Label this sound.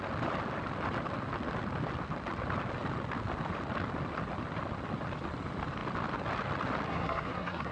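traffic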